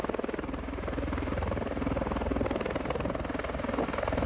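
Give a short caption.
U.S. Air Force CV-22 Osprey tiltrotor hovering in helicopter mode, descending and touching down, its two large proprotors and turboshaft engines making a loud, steady rotor thrum that eases slightly for a moment after touchdown.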